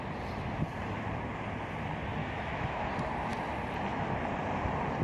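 Diesel-electric freight locomotive approaching, a steady rumble of engine and train noise, with wind buffeting the microphone.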